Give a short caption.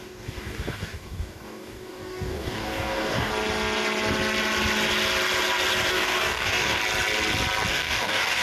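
Electric SAB Goblin 380 radio-controlled helicopter flying.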